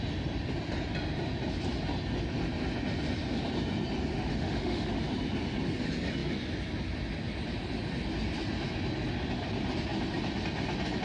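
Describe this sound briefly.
Freight cars of a long mixed freight train rolling past at close range on steel wheels: a steady, even noise of wheels on rail, with faint thin high ringing tones above it.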